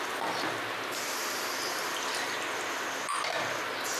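Gravy simmering in an open stainless-steel pressure cooker: a steady hiss with soft bubbling. It is broken by a couple of short clicks about half a second in and a sharper pair of clicks near the end.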